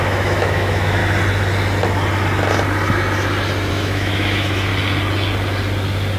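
Wind blowing loose snow across open ground, a steady rush, with a steady low drone underneath.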